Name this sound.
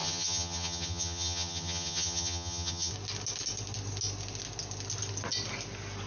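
frying egg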